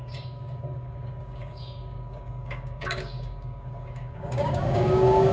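Traeger Pro Series 575 pellet grill starting up: a steady low hum with a few light clicks. About four seconds in, the grill's fan spins up, a rising whine that settles into a steady, louder tone.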